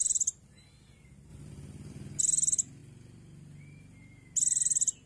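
Female white-eye (pleci) giving three short, high buzzy calls about two seconds apart, each about half a second long, with faint thin whistles between them. These are the female's calls to a male, in breeding condition.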